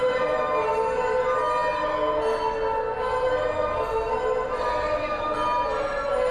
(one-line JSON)
{"title": "壯圍番社同安廟, Zhuangwei Township, Yilan County - Inside the temple", "date": "2016-11-18 14:55:00", "description": "Inside the temple", "latitude": "24.73", "longitude": "121.82", "altitude": "5", "timezone": "Asia/Taipei"}